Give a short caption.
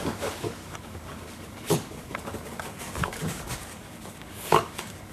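A corgi playing with a tennis ball on artificial turf: about a dozen scattered sharp clicks and knocks from the ball and the dog's paws and mouth.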